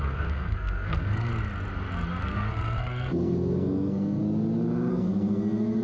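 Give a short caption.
Sport-bike engine running under way with wind rushing over the camera.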